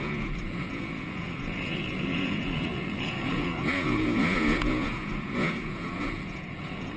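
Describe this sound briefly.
Motocross bike engine heard from onboard, revving up and dropping back again and again as the rider opens and closes the throttle and shifts through the gears, with wind noise and a few sharp knocks from the bike hitting bumps or landing.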